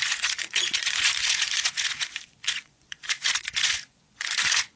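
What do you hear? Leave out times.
Dayan 2x2 puzzle cube in new plastic, fitted with Aolong springs, being turned fast by hand.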